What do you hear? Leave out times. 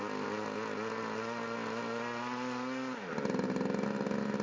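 DLA 56 single-cylinder two-stroke model-aircraft gasoline engine running on a test stand.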